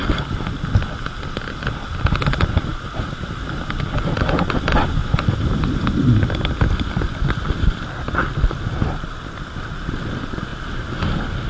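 Wind buffeting the camera microphone in an uneven low rumble, under a steady hiss with scattered small clicks, crackles and light water splashes from the shallows.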